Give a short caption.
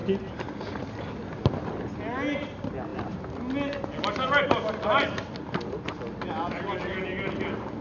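Soccer players shouting and calling to one another across the court, with a few sharp knocks of the ball being struck.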